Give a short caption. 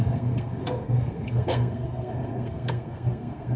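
Shopping cart rolling along a store floor: an uneven low rumble from the wheels.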